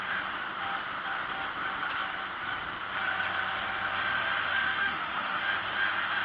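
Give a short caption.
Vintage tractor engine running steadily while the tractor is driven along, with a steady high whine over the engine note.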